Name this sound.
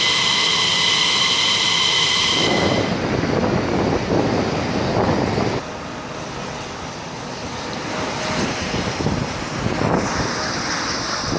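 jet engine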